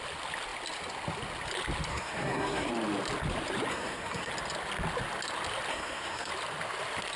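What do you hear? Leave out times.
Shallow river riffle running over stones, a steady rush of rippling water heard from a drifting boat, with scattered sharp knocks.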